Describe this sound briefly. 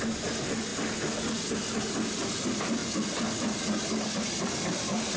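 The two-cylinder 2-10-0 steam locomotive, BR Standard Class 9F No. 92214, working a train: a rapid, regular chuff of exhaust beats over steam hiss.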